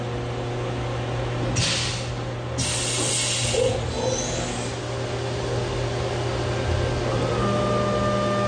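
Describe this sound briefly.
Haas VF2 CNC vertical mill cutting metal caliper brackets under flood coolant.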